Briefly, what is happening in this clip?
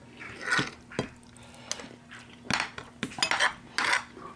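Plates and utensils clinking and scraping during a meal, with sharp clinks at irregular intervals and softer eating noises between them.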